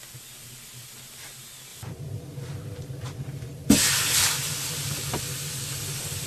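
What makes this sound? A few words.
kettle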